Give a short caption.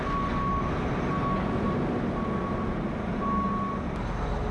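Diesel farm machinery running steadily: the tractor and the loader lifting a bulk bag of seed over a Claydon drill's hopper.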